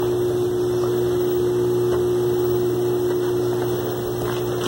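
Steady electrical mains hum from a running 1966 Admiral vacuum-tube black-and-white television.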